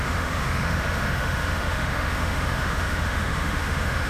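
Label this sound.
road roller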